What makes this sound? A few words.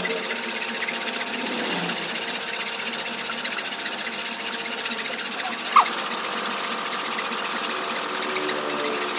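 hand saw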